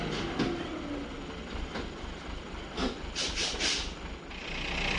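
A Mitsubishi Fuso dump truck's diesel engine running low while the loaded truck is stuck and lurching in soft mud on a climb, with scattered knocks and clanks from the truck and a cluster of them about three seconds in. A steady hiss starts about four and a half seconds in.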